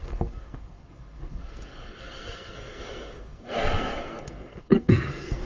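A man breathing out heavily close to the microphone while smoking a cigarette: two long exhales, the louder one about three and a half seconds in, then a short thump.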